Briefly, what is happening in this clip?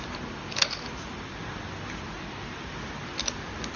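Small irregular clicks and taps as the burr assembly of a stainless steel hand coffee grinder is fitted and turned by hand.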